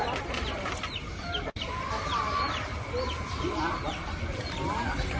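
Domestic chickens clucking, with many short high chirping calls in quick succession.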